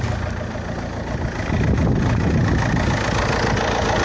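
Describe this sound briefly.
A short chime.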